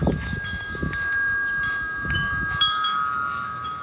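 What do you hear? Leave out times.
Wind chime ringing in the breeze.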